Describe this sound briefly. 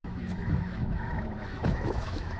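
Steady wind and sea-water noise around a boat's hull, with a low rumble.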